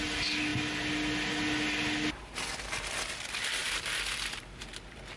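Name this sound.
vacuum cleaner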